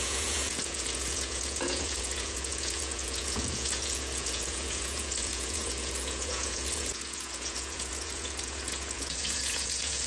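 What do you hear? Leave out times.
Shredded cabbage, carrots and peppers sizzling as they fry in a pan, with a few clicks of a utensil stirring. A steady low hum runs underneath.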